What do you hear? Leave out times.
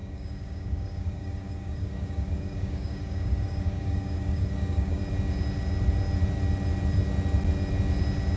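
Quadcopter drone hovering.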